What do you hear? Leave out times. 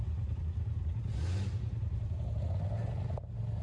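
Polaris RZR Pro XP Turbo side-by-side's turbocharged twin-cylinder engine running under load while driving off-road, its pitch shifting with the throttle.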